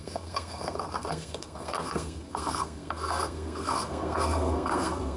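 Brass cap of a large brass lighter being turned down onto its threaded body by a gloved hand: a run of short metal-on-metal rubbing strokes, about two a second, that stop suddenly near the end.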